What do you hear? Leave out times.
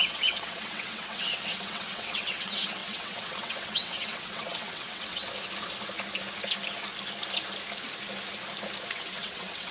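Many short, scattered bird chirps over a steady wash of running water.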